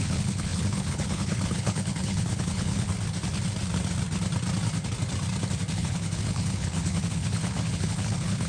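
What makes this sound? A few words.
dragster engine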